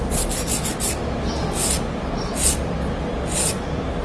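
A hand nail file rasping in short, irregular strokes across an upper-form gel nail as it is shaped.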